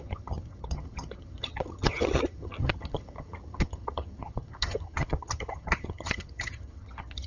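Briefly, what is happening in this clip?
Close-miked eating of red-braised fatty pork belly: wet chewing, lip smacks and biting sounds in quick, irregular clicks and smacks.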